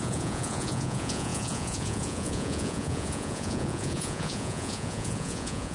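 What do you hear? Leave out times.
Steady rain falling, with many sharp ticks of drops hitting close surfaces.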